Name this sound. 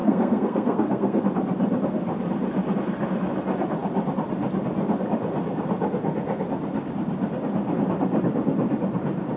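steam locomotive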